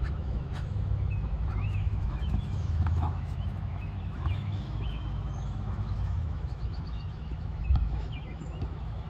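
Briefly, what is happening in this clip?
Outdoor ambience: small birds chirping here and there over a steady low rumble, with a few soft thumps.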